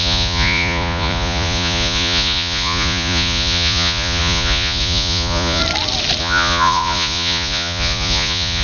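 Many vertical jets of a ground-level floor fountain spraying and splashing down onto wet pavement: a steady, dense hiss of falling water.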